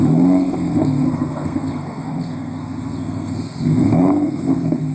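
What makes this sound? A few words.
car exhaust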